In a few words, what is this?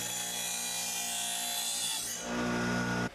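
bench grinder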